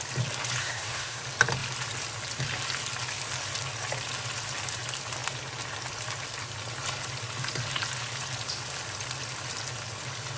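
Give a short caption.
Beef slices deep-frying in a wok of hot oil: a steady bubbling sizzle. A slotted spatula stirring the pieces knocks against the pan now and then.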